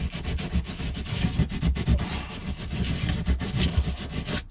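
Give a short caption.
Fiberglass on the inside of a boat hull being sanded by hand.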